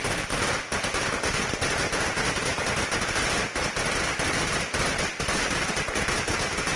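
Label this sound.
firecrackers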